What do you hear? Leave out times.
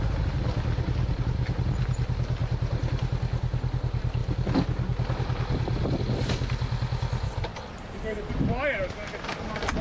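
Dual-sport motorcycle engine running at low revs with an even, pulsing beat.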